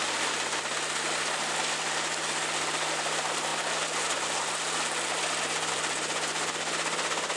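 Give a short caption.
Large crane-fed wood chipper chipping brushwood and branches: a loud, continuous, dense rattling crackle of wood being cut, over the steady drone of its engine.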